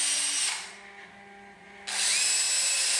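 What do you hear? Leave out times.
Makita cordless drill pre-drilling pilot holes through a plywood panel.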